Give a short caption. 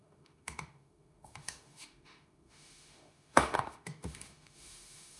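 Metal spoon clicking and knocking against a plastic cornstarch canister and a plastic measuring cup while cornstarch is scooped.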